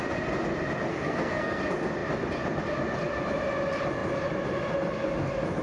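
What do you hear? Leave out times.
Running noise heard inside a car of an 81-775.2 "Moscow 2024" metro train in motion: a steady, loud rumble of wheels on rail.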